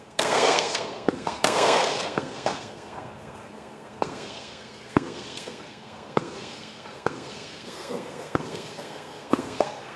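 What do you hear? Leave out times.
Semi-automatic rifle shots fired by a practical-shooting competitor.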